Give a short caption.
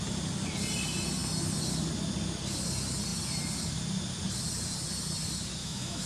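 Forest ambience of insects.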